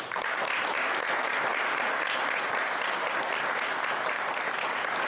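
Audience applauding loudly, starting all at once and going on steadily.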